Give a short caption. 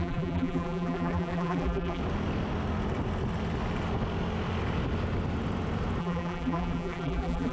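Motorbike riding in traffic heard from a camera on the moving bike: steady wind noise over the microphone with an engine humming evenly underneath.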